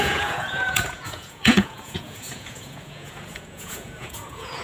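A few sharp clicks or knocks in the first two seconds, the loudest a close pair about one and a half seconds in, then only a low, quiet background.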